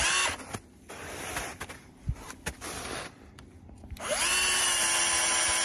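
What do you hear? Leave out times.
SKIL cordless drill boring a tap hole into a red maple trunk for sap.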